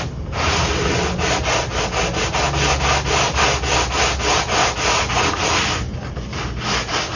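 Sandpaper on a hand-held straight board rubbing back and forth along the edge of a thin walnut veneer, in quick even strokes about four a second. This is the veneer edge being trued so the splice seam closes tight. The strokes stop briefly under half a second in and go softer around five and a half to six and a half seconds in.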